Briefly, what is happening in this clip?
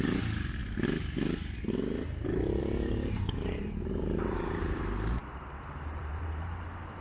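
Motorcycle and moped engines pulling away one after another, their pitch rising again and again as they accelerate.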